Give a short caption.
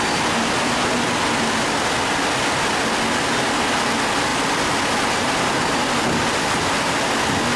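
EP09 electric locomotive standing at the platform with its cooling blowers running.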